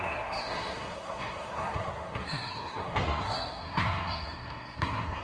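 Basketball game in play: the ball bouncing on the court floor in a series of sharp knocks, with short high sneaker squeaks, echoing in a large hall.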